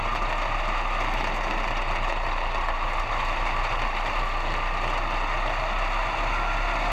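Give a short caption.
B-Mod dirt track car's engine running steadily at low speed or idle, heard from inside the cockpit, with no revving.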